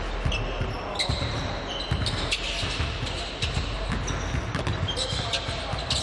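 Basketball dribbled repeatedly on a hardwood gym floor in a large hall, with short high squeaks of sneakers on the court scattered between the bounces.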